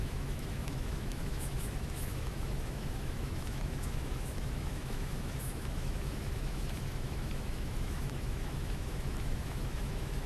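Rain falling steadily over a constant low rumble, with occasional sharp drop ticks.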